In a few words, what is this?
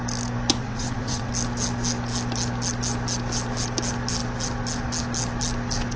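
ratchet wrench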